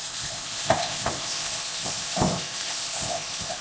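Green beans sizzling in a hot skillet as they are tossed with wooden tongs, a steady hiss with a few short clicks of the tongs against the pan.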